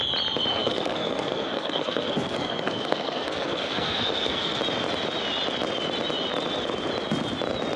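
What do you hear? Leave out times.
Fireworks display.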